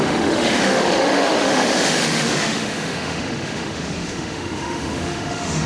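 Steel roller coaster train, the Incredible Hulk Coaster, running along its track overhead with a continuous rushing rumble of wheels on steel rail. It grows louder and brighter from about a second to two and a half seconds in as the train passes close.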